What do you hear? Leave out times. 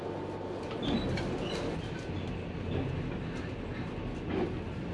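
The Overland passenger train heard from inside its carriage: a steady hum while stopped at the station.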